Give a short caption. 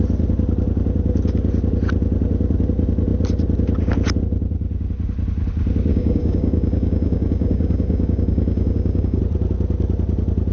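Polaris RZR side-by-side engine idling while parked, a loud steady drone with a few light clicks.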